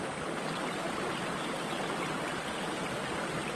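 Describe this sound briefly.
Shallow rocky river flowing steadily over and around stones, a soft, even water rush.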